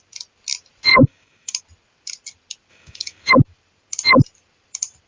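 Computer mouse clicking: a scattered run of small, light clicks. Three much louder sharp knocks cut in, about half a second in and twice more around three to four seconds in.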